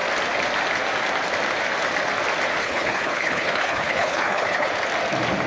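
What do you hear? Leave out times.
Large stadium crowd applauding steadily, a dense, even clatter of many hands.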